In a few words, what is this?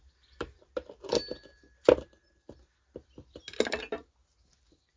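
metal tapping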